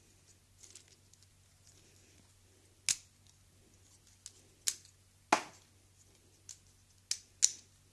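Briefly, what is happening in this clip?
Lego Technic plastic parts clicking and knocking together as they are handled: sharp single clicks at irregular intervals.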